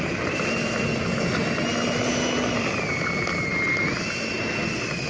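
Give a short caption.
Electric ducted fan of a Freewing F9F-8 Cougar 80mm RC jet whining at low power while the model taxis, its pitch stepping up and down as the throttle is moved. Wind noise rushes on the microphone underneath.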